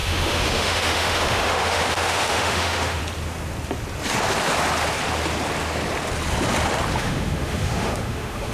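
Small waves washing in over a rocky, seaweed-covered shoreline, swelling about three times, with wind on the microphone and a steady low rumble underneath.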